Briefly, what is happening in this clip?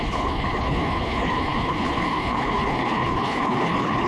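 Limited express electric train pulling out of an underground platform, growing steadily louder as it gathers speed.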